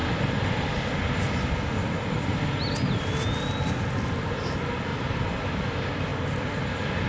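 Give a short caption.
Heavy machinery on a natural gas drilling pad running as a steady low rumble carried across the valley, with a few brief high chirps over it.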